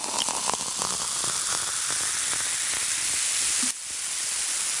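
Steady static-like hiss, crackling over the first second or so, with a brief dip about four seconds in before it picks up again.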